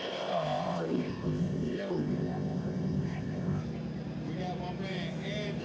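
Ford Mustang engine idling steadily, with a crowd's voices over it.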